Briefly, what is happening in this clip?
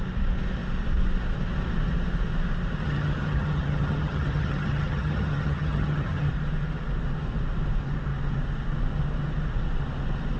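Honda Civic Si (FG2) 2.0-litre four-cylinder engine running hard inside the cabin.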